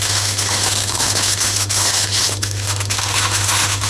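Foil inner wrapper of a chocolate bar being peeled open and crinkled by hand, an irregular run of crackles and rustles, over a steady low hum.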